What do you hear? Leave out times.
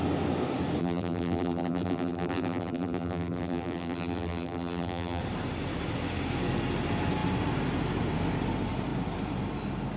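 City street traffic, with buses and cars driving past and their engines running.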